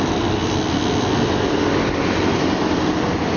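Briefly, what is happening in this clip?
Mitsubishi Fuso tractor unit's diesel engine pulling a container trailer away slowly and passing close by, the engine note rising as it picks up speed.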